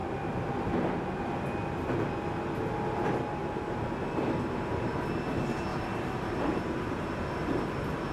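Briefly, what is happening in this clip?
JR Central 373 series electric train accelerating, its traction motors whining in several tones that rise slowly in pitch over a steady rolling rumble.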